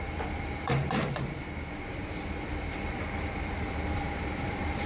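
Three quick taps of a utensil against a metal pan about a second in, then a steady background machine hum with a faint high whine.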